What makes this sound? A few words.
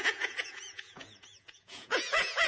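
laughter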